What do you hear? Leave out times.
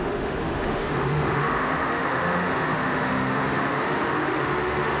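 Scania double-decker bus heard from inside the passenger saloon while under way: engine and drivetrain running steadily. The engine note grows louder and brighter over two long stretches as the bus drives on.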